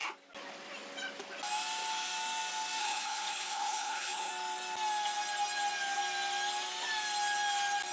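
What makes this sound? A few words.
sander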